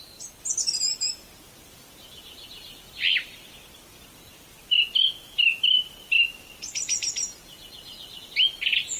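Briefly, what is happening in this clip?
Songbirds singing and calling.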